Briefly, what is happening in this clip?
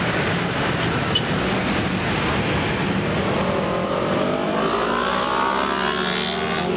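Scania K410 coach's 13-litre six-cylinder diesel running as the bus pulls away.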